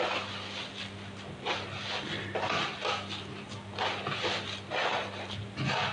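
Hands rubbing and working semolina against the sides of a wooden bowl: soft, gritty swishing and scraping strokes at an uneven pace of about one a second. The grains are being rubbed with orange-blossom water so that they soak it up and turn moist.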